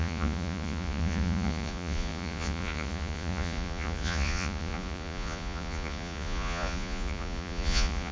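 A motorcycle engine idling with a low, steady hum, under scattered small clicks and brief rustles of riding gear about halfway through and near the end.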